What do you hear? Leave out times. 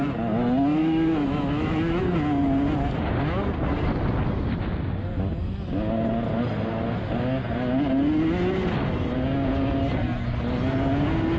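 Motocross bike engine under hard riding, its pitch rising and falling over and over with throttle and gear changes.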